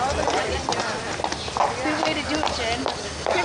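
Quick, regular footsteps of hard-soled shoes on pavement, sharp clicks about two or three a second, starting about a second in.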